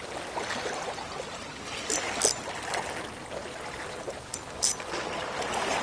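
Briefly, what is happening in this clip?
Sea water washing and trickling among breakwater rocks, a steady rushing noise, with a few sharp, light clicks scattered through it.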